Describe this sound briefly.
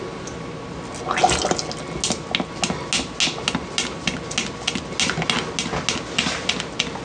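A utensil clicking against the side of a pot while stirring thick candy syrup, mixing in freshly added food colouring.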